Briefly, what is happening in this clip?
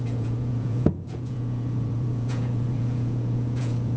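A metal spoon clicking and scraping as spaghetti sauce is spread over garlic toast on a foil-lined pan.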